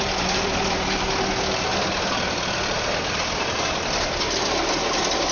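Mahindra Arjun Novo 605 DI tractor's four-cylinder diesel engine running steadily under load while it drives a rotavator through the PTO shaft, with the noise of the rotavator tilling the soil, heard from the operator's seat.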